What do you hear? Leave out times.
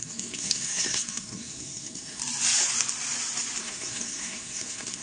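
Two eggs frying in oil in a frying pan, a steady sizzle, with a slotted spatula scraping and turning them in the pan.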